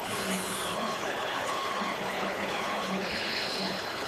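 Loud, steady noise of a busy model show hall, with a low hum that pulses on and off and a few short, steady high beeps from the running models.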